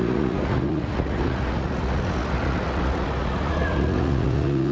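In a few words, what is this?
ATV engine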